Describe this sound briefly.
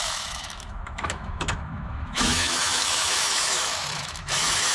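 Milwaukee M12 cordless ratchet with a 10mm socket spinning out the bolts of a Ford Transit door check assembly.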